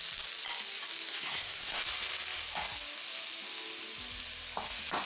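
Chopped onions sizzling in hot vegetable oil in a stainless steel kadai: a loud burst of sizzle as they hit the oil, easing into steady frying. A spatula knocks against the pan a few times as they are stirred.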